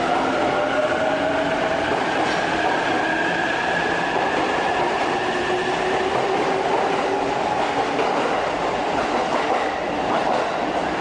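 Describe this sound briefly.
E259 series Narita Express electric train pulling out and passing close by, its traction motors giving a whine that climbs slowly in pitch as it speeds up, over the steady running noise of the wheels on the rails.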